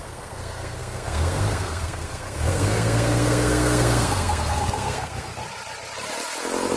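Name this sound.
car engine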